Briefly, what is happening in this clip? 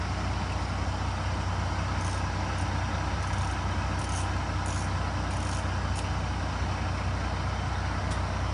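JR Shikoku Railway Hobby Train, a KiHa 32 diesel railcar, standing with its engine idling: a steady low hum.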